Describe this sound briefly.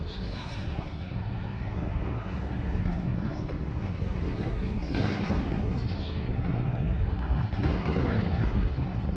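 Indoor rental go-kart running at racing speed, heard from a camera mounted on the kart.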